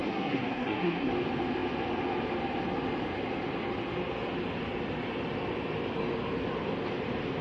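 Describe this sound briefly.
Taiwan Railway EMU300 electric multiple unit departing, its passing cars making an even running hum over wheel-on-rail noise.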